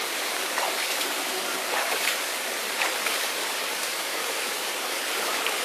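Shallow stream flowing steadily, with a scatter of short splashes and drips as a person bathing in it scoops and splashes water with her hands.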